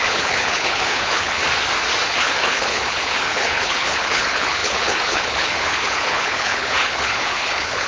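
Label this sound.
applause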